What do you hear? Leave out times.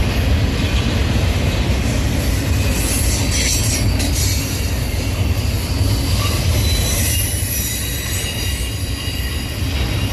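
Double-stack intermodal freight cars rolling past with a steady low rumble.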